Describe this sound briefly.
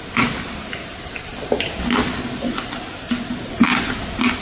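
Close-miked mouth eating perilla-leaf chocolate-chip ice cream: a string of wet clicks and smacks at irregular intervals.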